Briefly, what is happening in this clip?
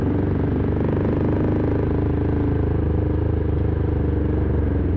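Motorcycle engine running steadily while riding at city speed, heard from the rider's own bike, with small changes in engine note as the throttle varies.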